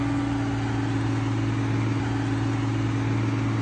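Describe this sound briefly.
Heavy diesel earthmoving engine running.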